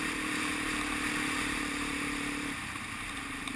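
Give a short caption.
Dual-sport motorcycle engine running under way, its pitch falling and climbing several times with throttle and gear changes, over steady rushing wind noise on the camera.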